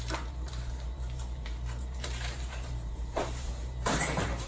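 Handling of a vacuum-packed steak and its cut-open plastic wrapping over a stainless steel pan: a few light clicks, then a louder rustle and knock near the end, over a steady low hum.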